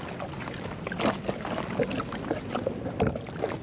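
Water lapping and trickling against a rocky shoreline, with scattered rustles and knocks; the loudest is a sharp knock about three seconds in.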